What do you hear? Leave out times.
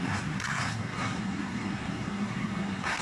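Steady low hum of workshop machinery, with a few short sharp metallic clicks and knocks as the laser welding head and its hose fittings are handled on a steel bench.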